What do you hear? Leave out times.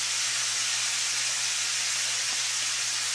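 Chicken wings deep-frying in hot oil: a steady sizzle.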